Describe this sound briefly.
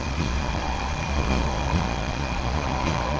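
Diesel rail vehicle running along the track at speed: a steady low running rumble with a thin whine over it and scattered light clicks from the rails.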